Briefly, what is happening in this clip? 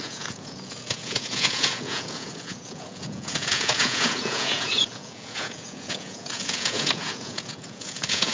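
Soft, sandy cement blocks crumbled by hand: gritty crunching as they break apart, with crumbs and powder pouring onto a pile of grit.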